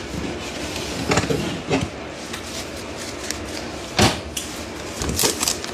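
Trading cards being handled and set down on a stack on a tabletop: light taps and clicks, with one sharp knock about four seconds in. Near the end the crinkle of a foil card pack being picked up begins.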